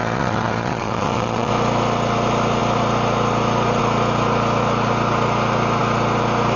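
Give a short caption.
The 13-horsepower engine of a high-pressure sewer jetter running steadily under load, with a low, even hum.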